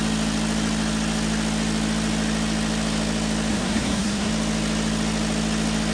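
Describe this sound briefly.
Diesel engine with an inline mechanical injection pump running steadily at a constant speed, with a strong, even hum.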